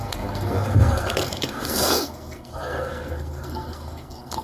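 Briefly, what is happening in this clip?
Handling noises.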